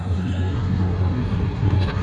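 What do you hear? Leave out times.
Street traffic.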